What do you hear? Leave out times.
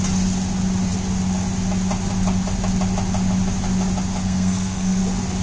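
Chicken 65 being stir-fried in a carbon-steel wok on a gas burner, over a steady low mechanical hum from the kitchen equipment.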